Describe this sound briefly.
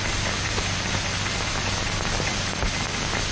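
Steady hiss and crackle of an old 1940 film soundtrack, with a low hum underneath and scattered faint clicks.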